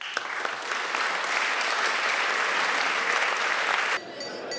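Audience applauding, a dense burst of clapping that starts just after the speech ends and drops away suddenly about four seconds in.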